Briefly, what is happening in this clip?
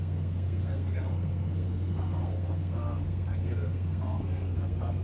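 Lobster boat's engine running steadily under way, a constant low drone, with the wash of water along the hull. Indistinct voices sound faintly over it for much of the time.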